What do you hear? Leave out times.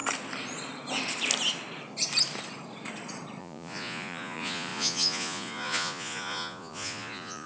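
Birds chirping and calling, with footsteps on a wet dirt road and steady outdoor background noise.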